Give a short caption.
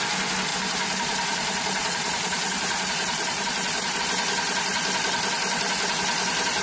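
Automatic jewelry chain laser welding machine running.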